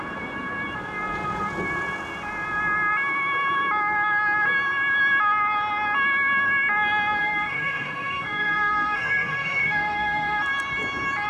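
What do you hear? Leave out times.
Police car's two-tone siren alternating steadily between a high and a low note, getting louder as the car approaches.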